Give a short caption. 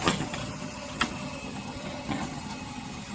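JCB 3DX backhoe loader's diesel engine running under load with a steady, slightly wavering whine, while the backhoe digs.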